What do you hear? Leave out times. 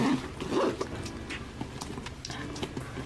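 Fabric and a fabric packing cube rustling as baby clothes are pushed tightly into it.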